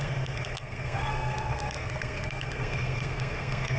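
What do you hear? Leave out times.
Zipline trolley running down its steel cable: a steady whirring hum with a thin constant whine and scattered rattling clicks.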